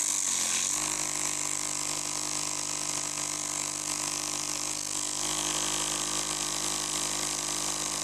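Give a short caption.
Vacuum cleaner running with its hose drawing air through a Lego butterfly vacuum engine, which clatters as it turns.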